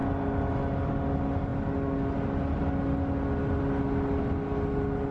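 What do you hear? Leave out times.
Ship's deck mooring winch machinery running: a steady mechanical hum made of several held tones over a low rumble.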